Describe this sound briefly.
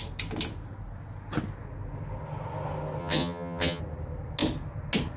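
Click-type torque wrench ratcheting and clicking on the brake caliper bolts as they are torqued to about 21 foot-pounds.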